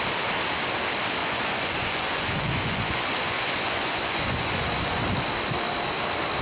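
Steady wind hiss through trackside trees and over the microphone, with a couple of low wind buffets at the start and a steady high-pitched whine underneath.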